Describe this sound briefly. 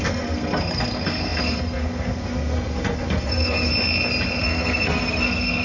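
Steel axe head, forged from railroad rail, ground against a spinning motor-driven abrasive disc. A continuous grinding rasp over a steady motor hum, with a high screech that comes and goes as the steel is pressed on and eased off.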